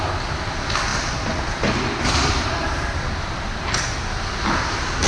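Sports game noise: a steady low rumble with about six sharp knocks of play spread through it.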